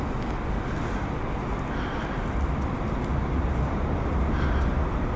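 Honda CB125's single-cylinder engine idling in neutral, a steady low running sound.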